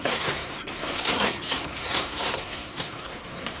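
Paper and cardstock rustling and scraping under hands as a glued paper pocket is pressed down and the album page is lifted, with a few short crinkles.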